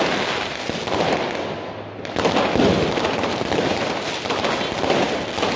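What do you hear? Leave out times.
New Year's fireworks and firecrackers going off all around: a dense, unbroken run of overlapping bangs and pops, close and loud.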